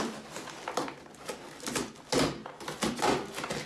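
Cardboard shipping box being pried and torn open without a knife, with several sharp ripping and tearing sounds of cardboard and packing tape, the loudest about two and three seconds in.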